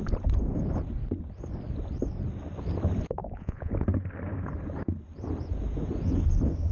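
Water rushing and splashing against a stand-up paddleboard riding a breaking wave, with wind buffeting the board-mounted action camera's microphone. The sound briefly goes muffled about halfway through.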